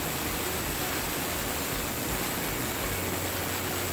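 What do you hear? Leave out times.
Handheld angle grinder cutting through a granite countertop slab: a loud, steady grinding noise of the spinning disc in the stone.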